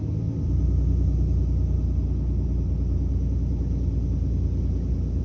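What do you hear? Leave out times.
Mercedes-Benz Citaro O530 city bus engine running under load, heard from inside the bus.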